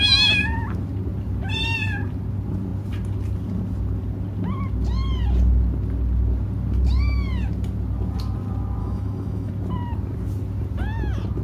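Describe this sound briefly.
Newborn kittens crying.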